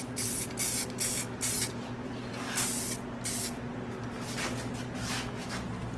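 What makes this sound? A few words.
spray can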